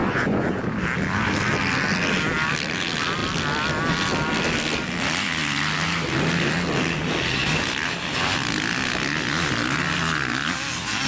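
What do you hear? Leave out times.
Motocross dirt bikes racing round a dirt track, their engines repeatedly revving up and falling away as the riders accelerate and back off.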